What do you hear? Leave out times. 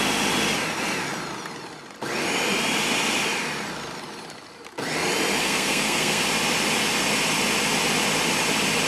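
Countertop blender with a large 72-oz pitcher pureeing a thick green pepper-and-herb seasoning paste (Haitian epis). The motor runs in four bursts, each ending in a falling wind-down before it starts again.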